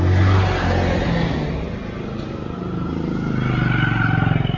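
Motor vehicles passing on the road, engine hum and tyre noise swelling about half a second in and again about four seconds in.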